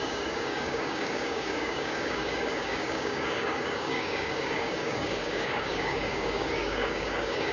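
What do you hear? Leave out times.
Gas blowtorch burning with a steady hiss as its flame heats an aluminium motorcycle crankcase, the heat that expands the bore so a needle bearing can be fitted.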